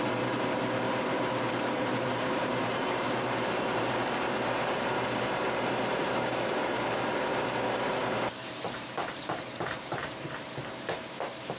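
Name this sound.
freeze dryer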